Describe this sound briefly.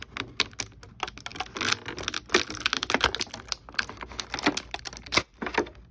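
Thin clear plastic blister packaging crinkling and clicking as it is handled and a small toy figure is pried out of its tray.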